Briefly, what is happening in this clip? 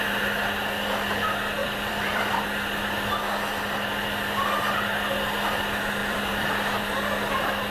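Handheld hair dryer running steadily, blowing on hair, with a steady hum under the airflow.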